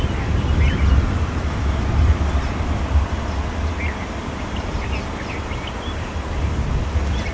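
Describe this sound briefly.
Outdoor ambience.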